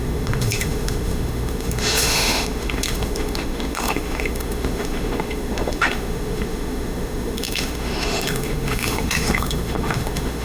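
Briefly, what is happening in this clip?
Close-miked chewing and wet mouth sounds of a person eating creamy fettuccine noodles, with scattered sharp clicks of a metal fork against a glass baking dish. A low steady hum runs underneath.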